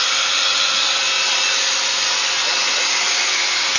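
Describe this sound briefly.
A sheep being shorn: shears cutting through its thick fleece with a steady, scratchy rasping.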